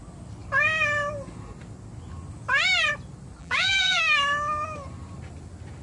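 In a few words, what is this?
cat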